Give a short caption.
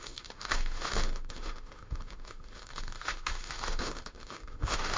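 Shiny foil trading-card pack wrapper being torn open and crinkled by hand, in irregular crackling bursts.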